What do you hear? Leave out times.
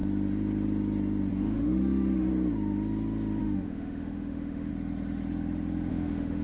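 A small vehicle's motor running at low speed with a steady hum.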